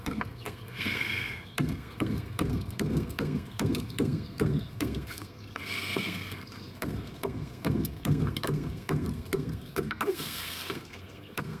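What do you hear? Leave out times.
Mallet blows on the copper-capped handle of a woodcarving gouge as it cuts into a wooden post.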